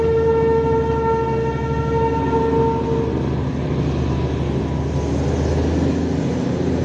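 Diesel train horn of a Darjeeling Himalayan Railway narrow-gauge train, holding one long steady note that cuts off about three seconds in. The low rumble of the train running along the track carries on underneath.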